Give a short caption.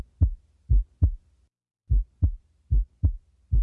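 Recorded normal heart sounds: a steady lub-dub.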